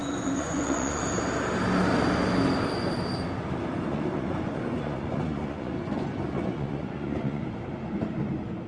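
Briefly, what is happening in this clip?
ÖBB class 2062 diesel shunting locomotive running past with a coach.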